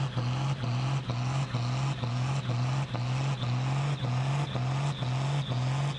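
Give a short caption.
Ford TW-25 tractor's turbocharged six-cylinder diesel engine running flat out under load as it drags a heavy pulling sledge.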